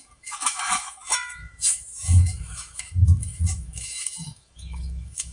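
Table knife scraping and clicking against an enamel plate while spreading jam on flatbread, with several dull low thumps from about two seconds in.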